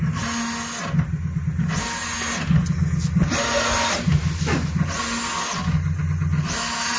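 Prusa i3 MK3 3D printer's stepper motors whirring during its automatic mesh bed levelling. The print head moves from point to point and lowers to probe the bed, in a cycle that repeats about every one and a half seconds.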